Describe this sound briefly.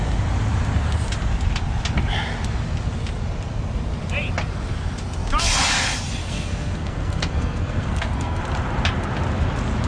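Highway roadside traffic: a steady low engine rumble.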